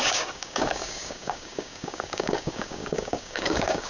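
Cardboard box and clear plastic tray of a model train coach being handled and pulled open: irregular clicks, taps and crackles of plastic and card, busier near the end.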